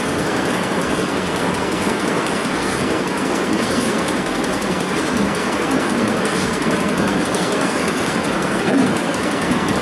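Steady, even background noise of a lecture room with no one speaking, and one short sound about eight and a half seconds in.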